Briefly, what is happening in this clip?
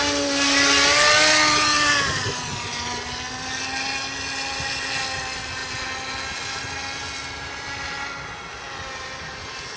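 RC powered paraglider's motor and propeller droning in flight at a steady pitch.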